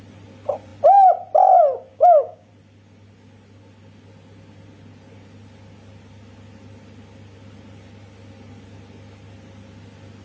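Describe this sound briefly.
A spotted dove (tekukur) cooing.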